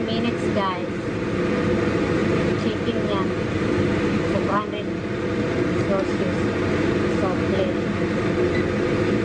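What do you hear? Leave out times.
An electric air fryer runs with a steady fan hum.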